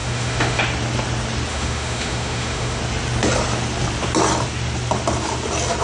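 A metal ladle stirring a wok of boiling pork broth, with a few sharp knocks of the ladle against the pan, the loudest about three and four seconds in. A steady low hum runs underneath.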